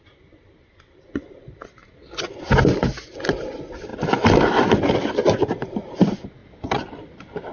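A stack of printed card bookmarks being shuffled and handled over an opened cardboard box: papery rustling with light taps and clicks, starting about two seconds in.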